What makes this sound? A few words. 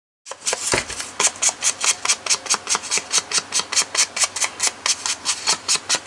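ink pad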